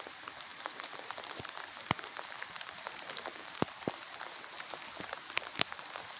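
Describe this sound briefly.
Rain falling on a waterlogged grassy yard: a steady hiss with scattered sharp taps of single drops landing close by.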